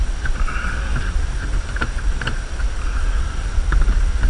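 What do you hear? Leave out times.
Scattered small clicks and knocks as a screw is undone with a screwdriver and the cover of a roller-shutter box is handled, over a steady low rumble.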